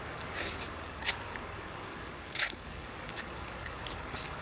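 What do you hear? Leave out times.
A person eating shell-on spicy prawns: biting and chewing, with many short sharp clicks and crunches scattered irregularly through the mouthfuls.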